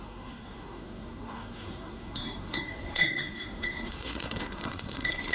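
Glass clinking: after a quiet start, a series of sharp clinks from about halfway through, each ringing briefly, the loudest near the end.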